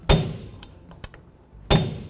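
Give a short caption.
Hammer blows on a prying tool wedged under the tin hub cover of a front wheel hub, driving it in to break the cover free: about six sharp, irregularly spaced metal strikes, each ringing briefly.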